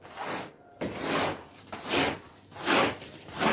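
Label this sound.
squeegee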